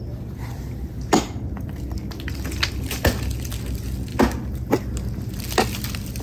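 Ice axe picks and crampon front points striking thin ice: five sharp, separate strikes, the last two lighter.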